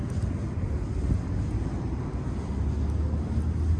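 Low, steady engine rumble from distant traffic, swelling slightly near the end, with faint outdoor background noise.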